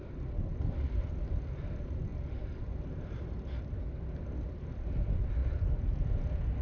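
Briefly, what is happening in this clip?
Wind rumbling on the microphone and road noise from a moving bicycle.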